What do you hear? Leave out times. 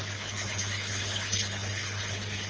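Whirlpool front-loading washing machine on a rinse cycle: water sloshing and splashing in the turning drum as a blanket tumbles.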